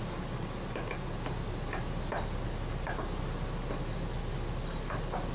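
Small, irregular metal clicks of a jeweller's screwdriver on the case screws of a Synchro-Compur leaf shutter as they are done up snug, about eight ticks over a faint low hum.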